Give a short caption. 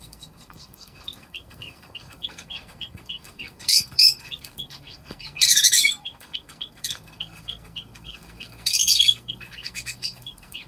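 Canaries chirping.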